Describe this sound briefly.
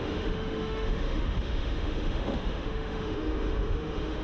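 Doosan DX225LC excavator's diesel engine running under load as it digs and swings, its pitch rising and falling with the work.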